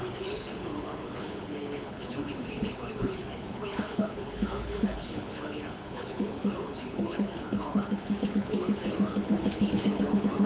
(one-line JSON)
{"title": "barber shop, Petra Preradovica", "date": "2010-06-11 15:44:00", "description": "barber shop, recorded during EBU sound workshop", "latitude": "45.81", "longitude": "15.97", "altitude": "130", "timezone": "Europe/Zagreb"}